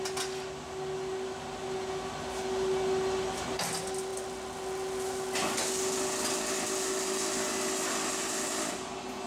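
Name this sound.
MIG welder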